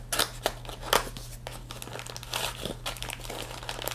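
Plastic packaging crinkling and a cardboard box being handled as accessories are lifted out: an uneven string of rustles and light clicks, with the sharpest ones about half a second in and around two and a half seconds in.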